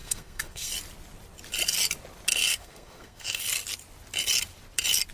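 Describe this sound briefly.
Sea urchins being crushed into chum with a small hammer and scraped across concrete with a metal chum scoop.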